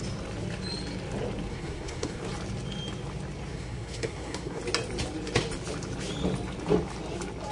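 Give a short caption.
A metal spoon stirring vegetables in a pot of coconut milk.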